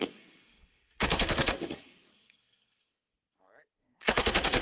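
M240L 7.62 mm belt-fed machine gun firing short bursts of rapid shots, each burst followed by an echo fading out. One burst ends just as the sound begins, another comes about a second in, and a longer one near the end.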